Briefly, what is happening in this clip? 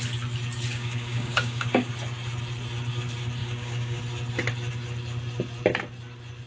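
Steady low hum under a hiss, with a few light clicks and knocks.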